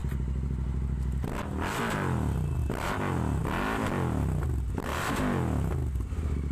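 Royal Enfield Interceptor 650's 648 cc parallel-twin engine running through a Red Rooster Stellar aftermarket exhaust: idling, then revved in about four quick throttle blips that rise and fall in pitch, then settling back to a steady idle.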